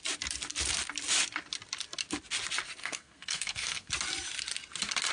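Crisp, flaky puff-pastry crust of a freshly baked galette des rois crackling and crunching as a large knife saws through it, in quick irregular crackles.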